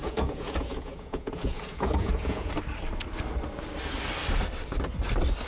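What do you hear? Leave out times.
Carpeted trunk side trim panel being peeled back by hand.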